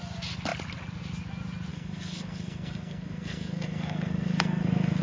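A small engine running steadily somewhere off, a low hum with a fast pulse that grows louder about three and a half seconds in. A few light clicks sound over it.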